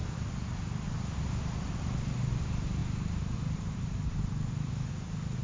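Steady low engine drone, with a faint high-pitched hiss above it.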